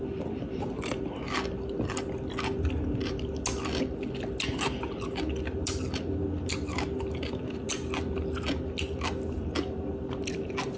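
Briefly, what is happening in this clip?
Close-miked biting and chewing of a crunchy baby dill pickle.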